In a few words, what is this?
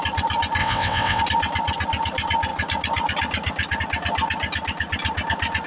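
diesel engine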